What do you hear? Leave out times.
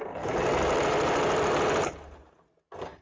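Sewing machine stitching.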